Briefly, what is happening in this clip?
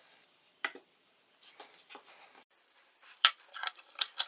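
Metal parts of an old Sargent hand plane clicking and clinking against a granite slab as the plane is taken apart, with the scrape and turning of a screwdriver in between. The knocks come irregularly.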